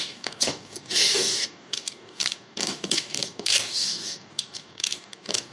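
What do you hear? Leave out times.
Parcel-packing handling noise: bubble wrap rustling and crinkling, with many small irregular clicks and taps as items go into a cardboard mailer box and its lid is folded shut.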